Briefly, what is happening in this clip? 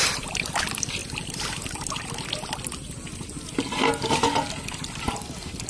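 Water trickling and splashing off a woven bamboo fish trap as it is lifted out of shallow water.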